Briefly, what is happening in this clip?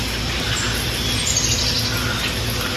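Outdoor woodland ambience: a steady low hum and soft hiss, with faint bird chirps now and then.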